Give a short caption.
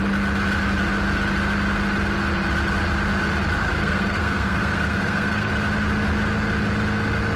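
Semi truck's diesel engine running steadily at highway speed, its pitch shifting a couple of times early on, over continuous road and tyre noise.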